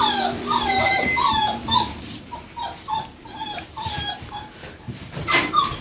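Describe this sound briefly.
Month-old puppies whining.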